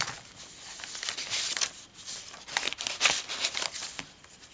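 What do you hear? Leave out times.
Paper rustling and crinkling as the pages, pockets and tags of a handmade paper junk journal are handled and turned.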